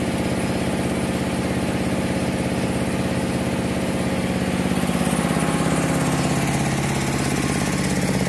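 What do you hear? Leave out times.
Diesel engine of a rice-milling machine running steadily.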